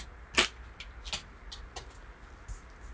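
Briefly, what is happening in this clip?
A string of sharp clicks and taps.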